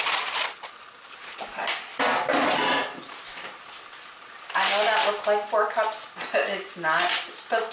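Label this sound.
plastic bag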